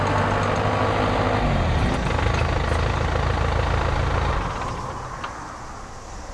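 Combine harvester engine running steadily. About a second in its note drops lower, and about four seconds in it fades to a quieter background.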